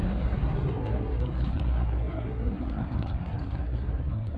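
Foil packet crinkling and tearing as it is worked open by hand and with a screwdriver tip, over a steady low background hum.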